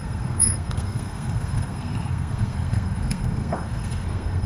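A few short, sharp clicks as hand tools and small parts on a motorcycle are handled, the loudest a little under a second in, over a steady low background rumble.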